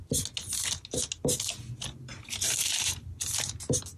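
A permanent marker drawing on crumpled brown paper-bag paper: a run of short, scratchy pen strokes, with a louder, longer rustle of the paper as it is shifted about three seconds in.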